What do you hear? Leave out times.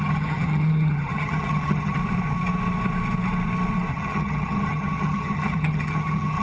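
Ford Cortina dirt-track race car's engine running hard at high revs, heard from inside the cabin.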